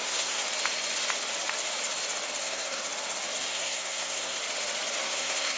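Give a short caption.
Medical helicopter running on the ground with its rotors turning, a steady rushing engine-and-rotor noise.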